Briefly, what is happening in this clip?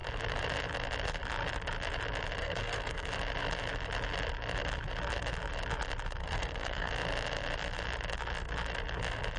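Minibike engine running steadily under way, its note shifting a few times as the speed changes, with wind noise on the microphone.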